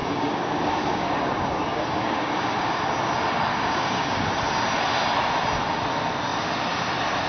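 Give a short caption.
Airliner jet engines running at low power.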